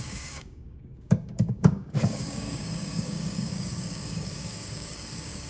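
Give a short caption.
Cordless drill with a 10 mm socket backing out 10 mm bolts.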